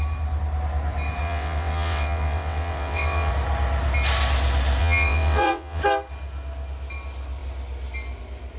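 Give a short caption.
Union Pacific diesel locomotives passing close.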